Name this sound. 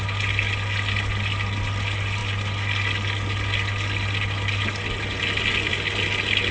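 washing machine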